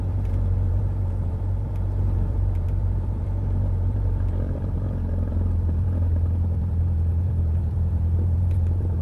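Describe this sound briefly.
Cessna 172's propeller-driven piston engine running at low taxi power as the plane rolls along the taxiway, a steady low drone.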